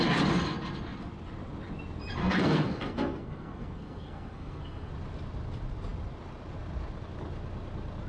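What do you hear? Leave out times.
Outdoor ambience.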